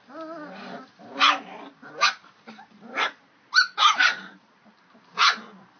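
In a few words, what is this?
puppy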